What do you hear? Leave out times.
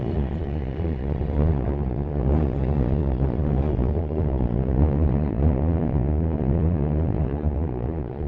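Strong wind buffeting the microphone: a steady low rumble that rises and falls a little.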